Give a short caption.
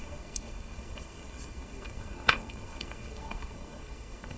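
A cat chewing and biting on the red cord of a plush toy fried shrimp.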